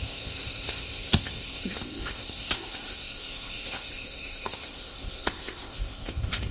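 A steady, high-pitched insect drone, with scattered light clicks of plastic floorball stick blades tapping small perforated plastic balls, several close together near the end.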